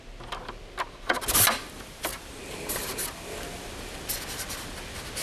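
Gear being handled by hand: a few light clicks, one loud sharp snap about one and a half seconds in, then soft rubbing and rustling.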